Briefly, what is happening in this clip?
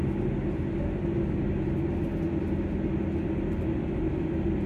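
Inside a diesel multiple unit passenger train running at speed: a steady engine drone with a low hum, and the rumble of wheels on the rails.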